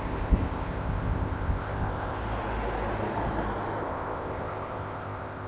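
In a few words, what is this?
traffic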